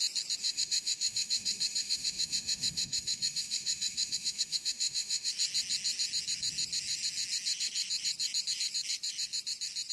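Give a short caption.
Night chorus of calling frogs and insects: a loud, high trilling that pulses rapidly and steadily.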